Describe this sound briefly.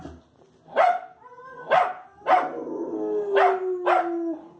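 Wire fox terrier barking sharply at a television.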